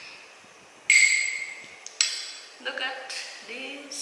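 A metal spoon clinks twice against a stemmed glass dessert cup, about a second apart, each clink ringing briefly before it fades. A voice sounds near the end.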